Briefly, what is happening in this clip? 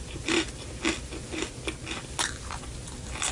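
Close-miked mouth sounds of eating cupcakes topped with frosting and crunchy cereal rings: irregular crisp crunches and bites with wet chewing between them.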